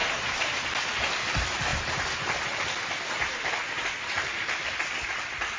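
Spectators applauding a point won in a table tennis match, the clapping dying away near the end.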